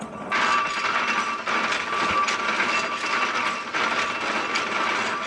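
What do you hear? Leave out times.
Axminster power carpet loom running.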